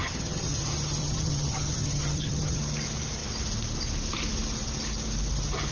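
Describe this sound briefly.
Steady high-pitched insect drone, with a lawn sprinkler spraying water and a few short sharp sounds scattered through.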